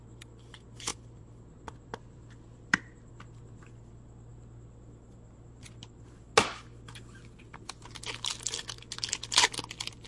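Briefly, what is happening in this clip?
A trading card pack's wrapper being torn open and crinkled.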